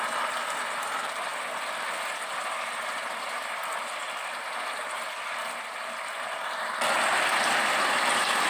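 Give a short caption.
Sliced beef sizzling in hot oil in a wok as it is stir-fried.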